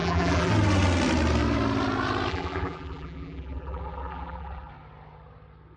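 Supermarine Spitfire's V12 piston engine and propeller in a low flypast. It grows louder to a peak about half a second in, drops in pitch as it passes, then fades away.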